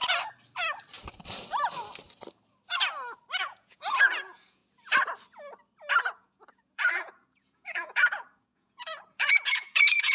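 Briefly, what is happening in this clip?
Grey francolins calling.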